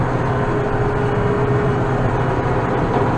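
Kubota M7060 tractor's four-cylinder turbo diesel running steadily under working load, heard from inside the cab as a low, even drone.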